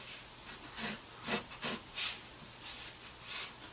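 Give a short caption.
Graphite pencil drawing on paper: many short scratching strokes in quick runs, some harder and louder than others, with brief pauses between runs.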